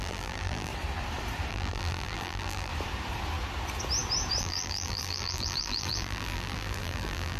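A bird calls with a quick run of about a dozen short, high notes, starting a little past halfway through and lasting about two seconds, over a steady low background rumble.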